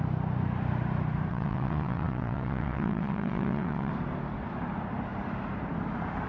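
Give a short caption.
Steady road traffic noise.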